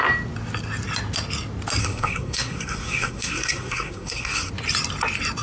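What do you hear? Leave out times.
A metal spoon clinking and scraping against porcelain bowls while stirring a thin cornstarch slurry. Scattered single clinks, a few louder ones ringing briefly, give way to runs of quick rapid clinks from stirring.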